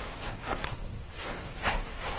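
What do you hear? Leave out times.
Hands rubbing and smoothing a stiff waxed canvas apron on a tabletop: irregular rustling and scraping swishes of heavy fabric.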